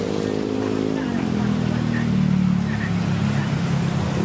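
An engine running with a steady pitched hum; its pitch drops a little over a second in and rises again near the end.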